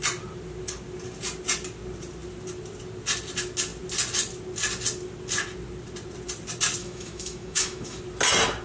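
Short, separate strokes of 150-grit sandpaper on a card scraper rubbing the flat face of a combination square's fence, in an uneven rhythm with pauses, with two louder rasps near the end. The sanding takes down a high spot on the fence of a square that is open past 90 degrees, to bring it back to square.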